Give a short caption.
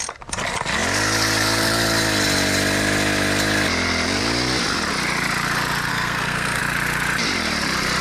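Footsteps crunching on packed snow.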